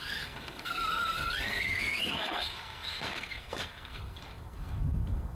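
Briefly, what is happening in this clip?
Brushless electric motor of an Arrma Outcast 4S BLX 1/10 RC stunt truck whining as it accelerates in bursts.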